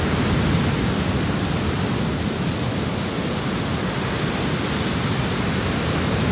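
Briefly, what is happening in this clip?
Small lake waves breaking and washing up onto a sandy beach.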